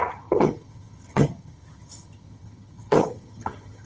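Four separate sharp knocks and thuds, unevenly spaced, the loudest about three seconds in, as a small folding table is carried and knocked about on a tiled floor.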